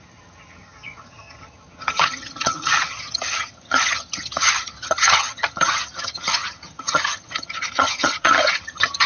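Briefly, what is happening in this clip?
Hands mixing whole pabda fish with salt and turmeric in a steel bowl: irregular wet squelching and rubbing, with the fish slapping against the metal bowl.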